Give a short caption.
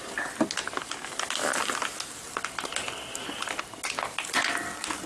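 Plastic packaging crinkling, with scattered light clicks and knocks from handling.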